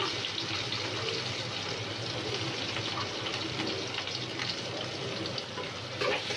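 Chopped onion sizzling in hot ghee with mustard seeds and chana dal in a steel kadhai, stirred with a steel spatula, with a few louder scrapes near the end.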